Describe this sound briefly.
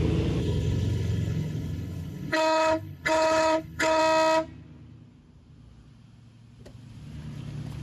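WOLO 619 Big Bad Max air horn on a pickup truck, sounded in three short, steady-pitched blasts in quick succession with the hood closed, which mutes it a little.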